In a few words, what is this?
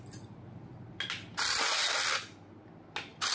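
rebar tier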